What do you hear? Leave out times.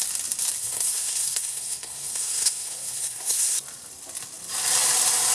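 Sliced onions frying in oil in a stainless-steel pan over a wood fire: a steady, hissing sizzle.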